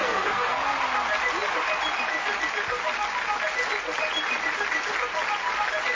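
Large studio audience applauding and cheering, a dense steady clapping with voices calling out, one falling whoop near the start.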